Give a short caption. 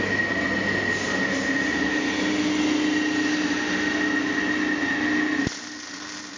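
MIG welding arc on steel.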